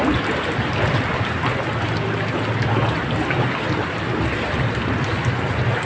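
Steady rain falling onto shallow floodwater flowing through a street: an even hiss with fine scattered drop taps.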